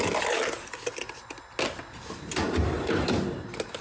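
Several sharp clicks and knocks of steel socket adapters in a plastic tray being picked up and set down in a tool chest drawer.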